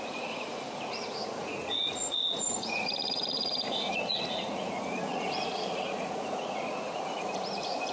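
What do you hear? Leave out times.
Several songbirds singing a dawn chorus of short chirps and rapid trills.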